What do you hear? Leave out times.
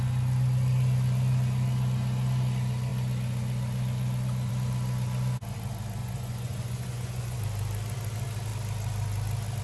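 2008 Dodge Charger R/T's 5.7-litre Hemi V8 idling steadily with the hood open, a deep even hum.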